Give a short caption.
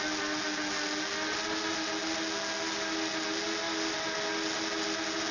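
Brushless motors and propellers of an FPV racing drone, heard through its onboard camera: a steady buzzing whine made of several close pitches that drift slightly against each other, over a hiss of rushing air.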